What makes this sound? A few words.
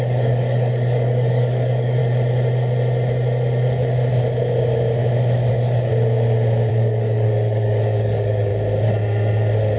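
motorcycle engine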